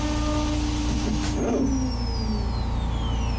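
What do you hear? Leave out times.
CNC router spindle running at 18,000 rpm while thread milling aluminium, with a steady hiss from the coolant air nozzle.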